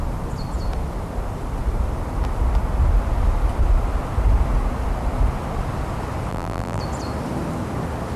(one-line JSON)
{"title": "Ringwood Ford Bottom, Minstead, UK - 042 Birds, diginoise", "date": "2017-02-11 15:40:00", "latitude": "50.89", "longitude": "-1.63", "altitude": "86", "timezone": "GMT+1"}